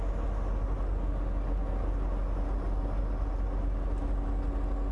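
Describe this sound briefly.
Semi truck heard from inside the cab while cruising: a steady low diesel engine and road rumble with a faint droning tone.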